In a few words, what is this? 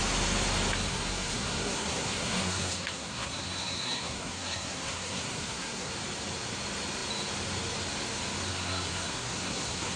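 copier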